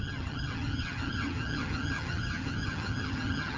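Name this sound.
siren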